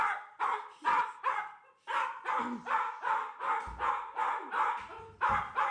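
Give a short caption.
Small dog barking excitedly as its owner comes home.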